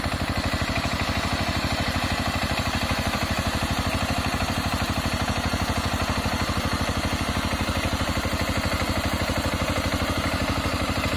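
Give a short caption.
Single-cylinder diesel engine of a walk-behind power tiller running steadily under load while churning paddy mud.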